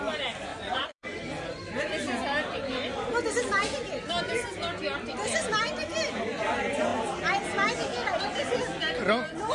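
Many people talking at once, overlapping chatter of several voices. The sound cuts out completely for a moment about a second in.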